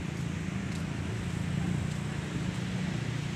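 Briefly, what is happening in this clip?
Steady low rumble of a car's road and engine noise heard inside the cabin while driving.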